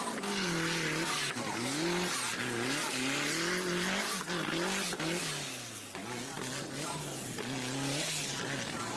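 Off-road racing buggy's engine revving hard on a dirt course, its pitch climbing and falling again and again as the throttle is worked, over a rough hiss of tyres on dirt and gravel.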